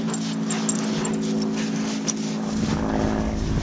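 Black German Shepherd running through deep snow, its paws crunching and scuffing, with a steady low hum underneath. Wind rumbles on the microphone from about three seconds in.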